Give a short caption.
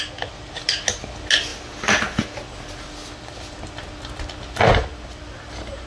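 Scattered light metallic clicks and clinks of a Honda GL1200 Goldwing clutch pack being pried with a screwdriver and its clutch plates worked off the hub by hand.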